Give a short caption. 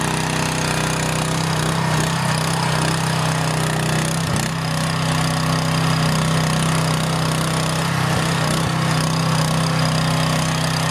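Small engine of a Jansen RD-500 tracked mini dumper running steadily while the fully loaded machine works on a steep slope.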